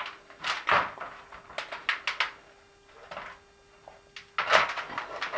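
Flat metal scraper blade scraping softened old paint off a sheet-steel panel in short, irregular strokes, some in quick runs. The paint has been soaked in a brake-fluid-and-acetone stripper and is coming off only a little.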